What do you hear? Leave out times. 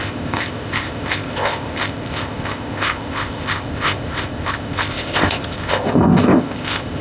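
Light clicks and scrapes from gloved hands handling the Ozito JSG 442VK jigsaw's internal parts (plastic housing, metal gear and blade plunger).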